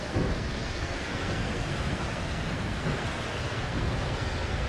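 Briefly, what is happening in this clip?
Water from a stepped cascade fountain splashing in a steady rush, with wind buffeting the microphone.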